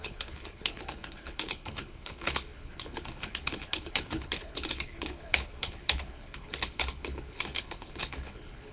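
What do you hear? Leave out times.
Typing on a computer keyboard.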